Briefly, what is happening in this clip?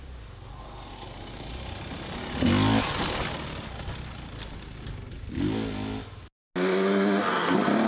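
Off-road dirt bike engines revving, their pitch rising and falling with the throttle, across several short clips that break off abruptly.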